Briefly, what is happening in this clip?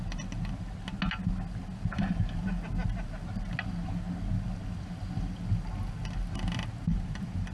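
Small sailboat under way: a steady low rumble of wind and water moving past the hull, with a few sharp knocks and clicks from the rigging and hull.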